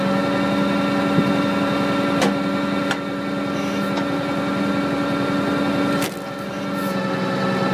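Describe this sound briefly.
PTO-driven Stanley Logger firewood processor running.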